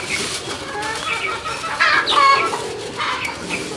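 Chickens clucking, with one louder, drawn-out hen call about two seconds in.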